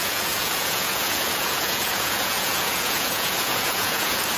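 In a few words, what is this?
rain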